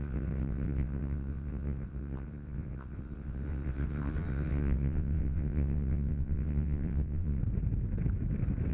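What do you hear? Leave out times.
Wind rushing over the microphone of a camera on a moving motorcycle, with a Honda CB500 parallel-twin engine running under it at track speed.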